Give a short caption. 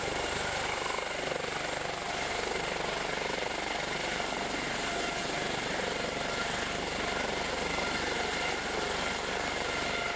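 Aérospatiale SA365N1 Dauphin helicopter lifting off into a low hover and turning, its turbines and rotors running loud and steady, with a steady high whine over the rotor noise.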